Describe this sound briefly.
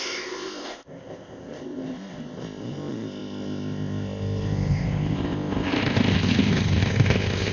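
Racing quad bike engines revving hard up a hill and passing close by, in several short clips joined by abrupt cuts. The pitch climbs through each gear and drops at the shifts.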